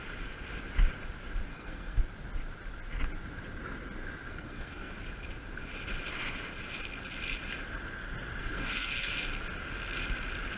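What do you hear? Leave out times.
Wind buffeting the camera microphone over the wash of waves on jetty rocks.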